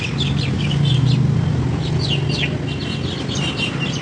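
Small birds chirping in quick, repeated short notes over a steady low hum.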